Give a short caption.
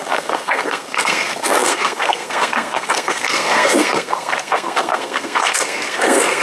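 Close-miked mouth sounds of eating soupy rice noodles: several long wet slurps as noodles are drawn in, between quick smacking clicks of chewing.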